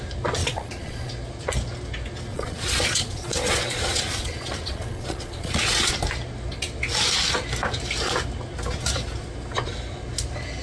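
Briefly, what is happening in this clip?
Hands tossing cooked spaghetti in a disposable aluminium foil pan.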